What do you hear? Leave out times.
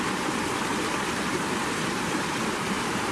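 Shallow rocky brook running and splashing over stones in a small cascade, a steady rushing water noise.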